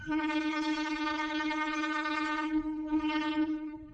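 Indian Railways locomotive air horn sounding one long steady blast of about four seconds. Its sound thins briefly near the end, swells again, then fades.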